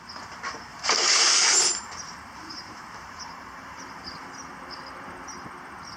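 A plastic tool case handled and pulled across a concrete floor: a couple of clicks, then one loud scrape of under a second about one and a half seconds in.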